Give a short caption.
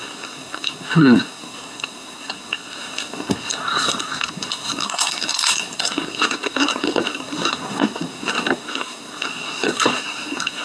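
Crisp, thin potato chip being bitten and chewed: a run of small sharp crunches.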